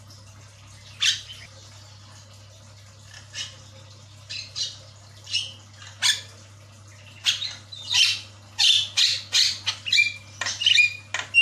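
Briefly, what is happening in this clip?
Javan myna (jalak kebo) calling in a varied string of harsh squawks and chatter.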